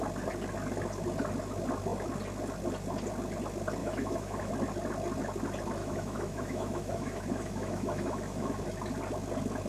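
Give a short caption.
Steady bubbling and trickling water from the aquarium's water circulation, over a low steady hum.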